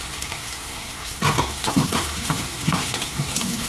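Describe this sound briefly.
Onions and freshly added garlic sizzling in hot olive oil in a wok, with a steady frying hiss. A wooden spatula stirs them, knocking and scraping on the pan in frequent short clicks.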